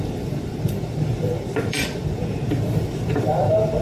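Metal spoon scooping kiwi flesh and knocking against a glass blender jar: a few light clinks, the sharpest about halfway through.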